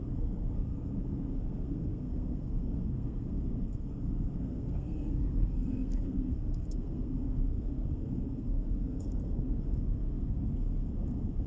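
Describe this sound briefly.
Steady low rumble of a car driving, engine and tyre noise heard from inside the cabin, with a few faint high clicks.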